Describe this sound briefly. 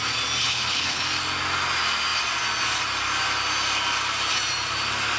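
Corded circular saw cutting through plywood, running loud and steady through the cuts with a few short dips as the blade moves along the sheet.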